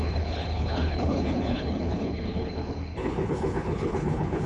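Passenger train moving along a station platform: a deep steady rumble with a thin high whine. About three seconds in it cuts to a moving train with a quick rhythmic rattle.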